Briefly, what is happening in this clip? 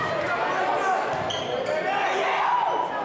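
Indoor volleyball rally in a large, echoing gym: players and spectators shouting over one another.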